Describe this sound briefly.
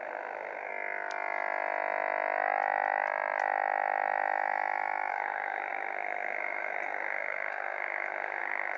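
Uniden BC125AT handheld scanner's speaker playing a Traxxas 27 MHz RC transmitter's control signal as a steady, buzzy drone of many stacked tones.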